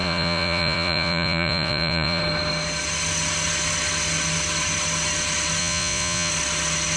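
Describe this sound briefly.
Metal lathe running at steady speed with a steady gear whine while a tailstock drill bores into a spinning cast-iron wheel.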